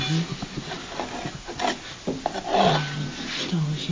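A hand tool scraping and rubbing over a clay slab on a wooden board, in short irregular strokes, with a few murmured voice sounds.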